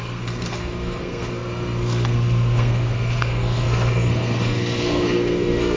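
Outdoor air-conditioning units running with a steady electrical hum, growing louder about one and a half seconds in as the camera comes up beside them. Faint footsteps on gravel tick now and then.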